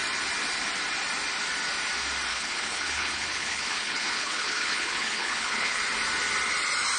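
Campbell Hausfeld belt-driven rotary screw air compressor running and loading: a steady, loud machine noise from the motor, the screw airend and the cooling fan, with a few steady whining tones. Near the end a hiss of air grows stronger.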